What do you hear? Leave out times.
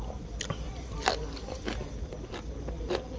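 A person chewing food close to the microphone, with many short, crisp crunches and clicks coming irregularly.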